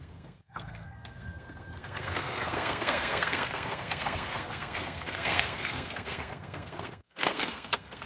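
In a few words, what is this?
tarp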